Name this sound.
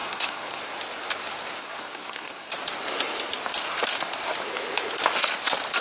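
twigs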